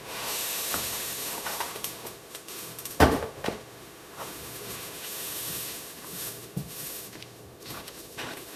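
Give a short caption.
Rice vermicelli being stirred and pushed down into a pan of simmering broth with a plastic spatula: wet swishing and bubbling.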